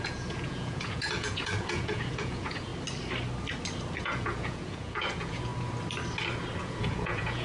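Close-miked chewing of a pan-fried dumpling: irregular wet, sticky mouth clicks and squelches, with a light chopstick click against the plate near the end.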